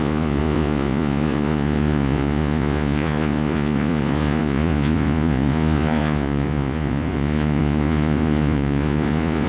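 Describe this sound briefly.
Backhoe loader's diesel engine running under load.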